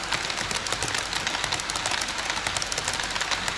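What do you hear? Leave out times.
HO scale model train running on KATO Unitrack.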